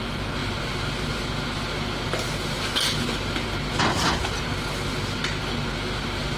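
Spice jars and their lids knocking and clicking against the counter as they are handled: one click about two and a half seconds in, then two louder knocks close together a second later, over a steady fan hum.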